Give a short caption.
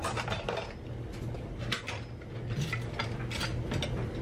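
Metal kitchen utensils clinking and clattering as they are handled and sorted, with many short knocks and rattles throughout, over a steady low hum.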